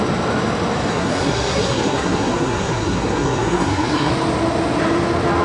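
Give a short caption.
MTR Kwun Tong Line M-Train (a Metro-Cammell electric multiple unit) running through an underground station without stopping: a steady rumble of wheels on rail with motor hum.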